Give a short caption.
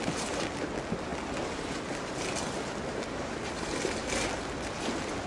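Steady rushing outdoor noise of wind and water.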